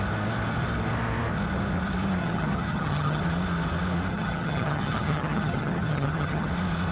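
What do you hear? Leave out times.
Outlaw dirt kart's 250 engine running hard, heard onboard.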